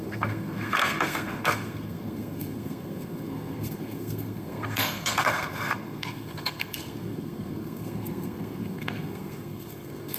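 Sharp plastic clicks and taps from handling a Boseus Bowie EZ 10 earbud charging case with its hinged lid, and the plastic packaging tray. A cluster of clicks comes about half a second in and another about four and a half seconds in, with a few single taps after.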